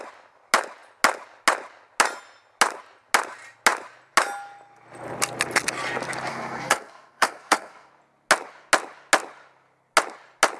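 Semi-automatic pistol firing single shots at an even pace of about two a second: about nine shots, a couple of seconds of movement noise, then about eleven more. One shot about four seconds in is followed by a short ring, typical of a bullet striking a steel target.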